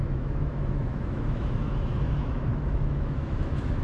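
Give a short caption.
Downtown street traffic: a steady low rumble of car engines as vehicles cross an intersection.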